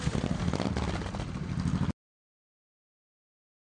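A low rumble with scattered clicks and knocks, which cuts off abruptly to dead silence about halfway through.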